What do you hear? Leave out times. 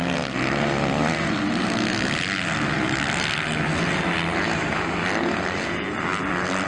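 Several MX2 motocross bikes racing around the track. Their engines overlap, each revving up and down as the riders work the throttle and shift gears.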